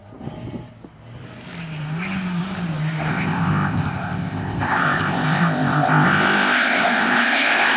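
Renault Clio rally car's engine revving hard through a tight chicane, its pitch rising and falling several times as the driver works the throttle and gears. It grows much louder about halfway through as the car comes close.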